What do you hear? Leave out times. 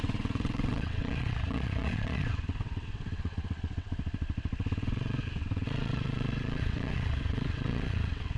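Enduro dirt bike engine revving up and down as it is ridden along a trail, with the pitch climbing and falling.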